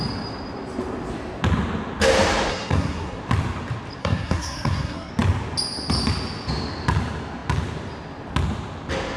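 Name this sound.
basketball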